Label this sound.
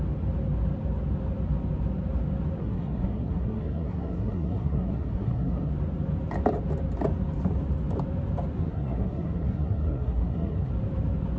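machinery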